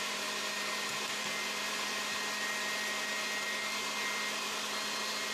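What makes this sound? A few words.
stand mixer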